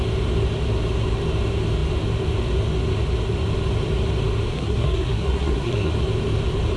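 Steady cockpit noise of a Learjet 60XR on approach: an even rush of air and jet engine drone with a steady hum through it.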